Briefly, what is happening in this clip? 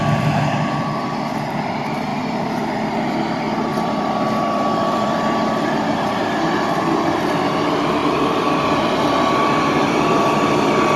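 Massey Ferguson WR9950 self-propelled windrower's diesel engine running steadily.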